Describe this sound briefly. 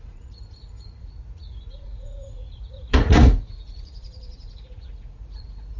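A door.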